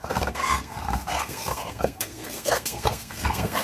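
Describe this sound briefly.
Olde English Bulldogges making a series of short, irregular vocal noises at close quarters as the male noses the female, who is in heat.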